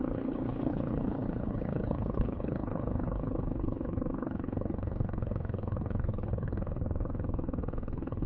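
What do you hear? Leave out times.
Three-wheeled ATV engine running steadily while riding across a dirt lot.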